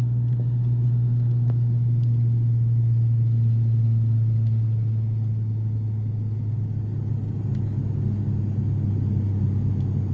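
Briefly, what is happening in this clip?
ATR 72 twin-turboprop engine and propeller heard from inside the cabin, a loud, steady low drone during the climb after takeoff.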